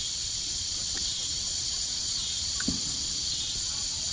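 Steady chorus of trilling insects, with one short knock about three seconds in.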